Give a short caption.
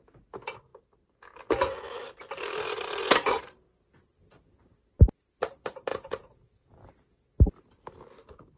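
Miniature toy kitchen appliances and their packaging being unboxed and handled.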